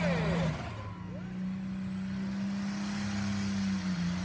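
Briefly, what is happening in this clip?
Pulling tractors' engines running hard under full load as they drag the weight sled down the track, heard as a series of clips. The engine note holds steady within each clip and sits a little higher after the cuts.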